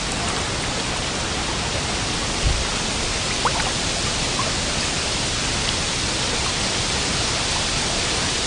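River water flowing past a drifting boat, a steady even hiss of running water, with a soft low bump about two and a half seconds in.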